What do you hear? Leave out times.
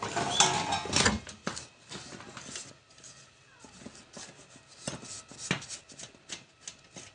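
Irregular metallic clicks, knocks and clatter from a computer power supply being taken apart by hand: the sheet-steel case and circuit board being handled and knocked, and a screwdriver working the screws.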